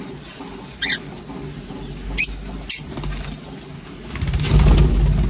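Small pet parrots (budgerigars, lovebirds, cockatiels) giving a few short, sharp high chirps, the two loudest about half a second apart midway. About a second of louder rustling comes near the end.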